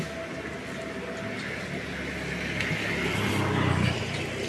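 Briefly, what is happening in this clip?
Street traffic running steadily.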